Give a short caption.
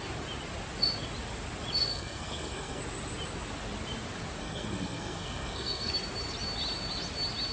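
Birds calling over quiet forest background, with rising high whistles and quick runs of chirps.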